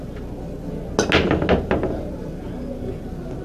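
10-ball break shot on a pool table: the cue strikes the cue ball, which smashes into the rack with one sharp crack, followed by a quick spatter of balls clicking against each other and the cushions, dying away within about a second. A well-timed break, with a sound the commentator really liked.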